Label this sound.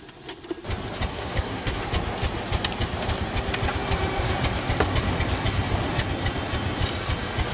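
pumpjack model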